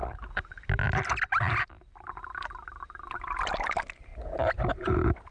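Water sloshing and gurgling around an action camera held at the surface while a snorkeller swims, in choppy, irregular splashes.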